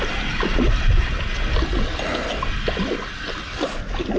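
Shallow water gurgling and sloshing in small, irregular splashes, over a low steady rumble.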